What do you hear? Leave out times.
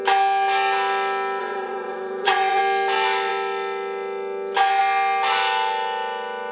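Church bells ringing a peal, struck at an even pace, each stroke ringing on into the next over a steady hum.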